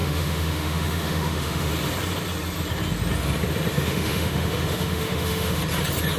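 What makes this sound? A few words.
bulldozer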